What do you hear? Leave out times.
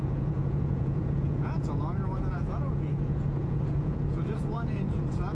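Semi truck's diesel engine droning steadily at highway cruising speed, heard from inside the cab with road noise.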